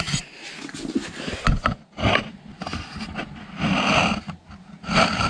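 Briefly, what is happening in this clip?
Handling noise as a camera is moved and set down on a wooden floor: rustling and sharp knocks.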